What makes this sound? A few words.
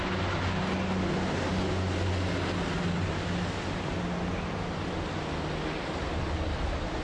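boat motor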